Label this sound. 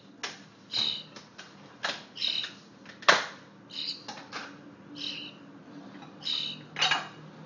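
starling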